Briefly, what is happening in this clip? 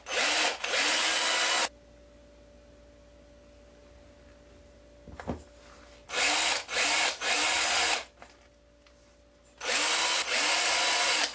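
Cordless drill with a small bit drilling into a carved wooden crankbait body, run in short trigger pulls that each spin the motor up. There are three spells of drilling with quiet pauses between them.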